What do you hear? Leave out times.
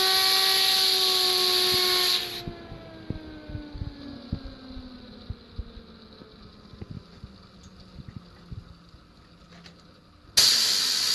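Compressed-air blow gun hissing loudly as its jet drives a fidget spinner up to high speed.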